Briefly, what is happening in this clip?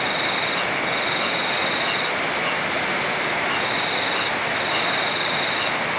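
Heavy rain with rushing river water: a steady, even hiss. A thin high whine comes and goes in short runs over it throughout.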